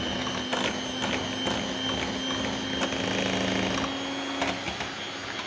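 Westpoint electric hand mixer running steadily, its beaters whipping chocolate custard into whipped cream in a glass bowl; a steady motor hum with a thin high whine and a few sharp clicks.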